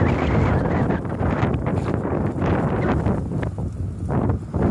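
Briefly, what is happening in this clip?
Beagle hounds giving tongue on a scent trail.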